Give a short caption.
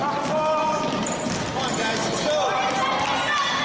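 Basketball dribbled on a hardwood gym floor under overlapping shouting and chatter from players and spectators.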